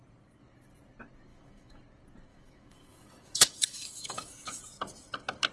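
Fingers pressing and tapping a small piece of polymer clay on a plastic transparency sheet on a tabletop. It is quiet at first, then a sharp click comes a little past halfway, followed by several lighter clicks and taps.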